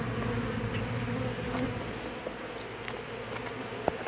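Many honeybees buzzing in a steady drone around an exposed hive, with a small tick near the end.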